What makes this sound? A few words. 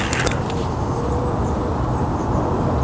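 fishing reel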